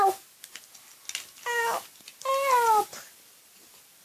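A cat meowing three times in short calls that fall in pitch; the last is the longest, and it is quiet after it.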